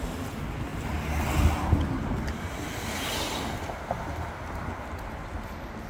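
Wind buffeting the handheld camera's microphone: a low gusty rumble that swells strongest about one and a half seconds in, with brief rises of hiss over faint street noise.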